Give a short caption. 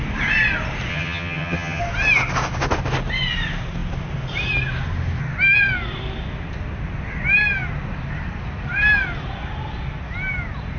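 A kitten meowing over and over.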